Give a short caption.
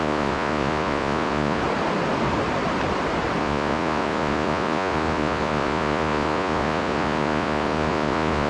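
Mountain river flowing, a steady even rushing of water.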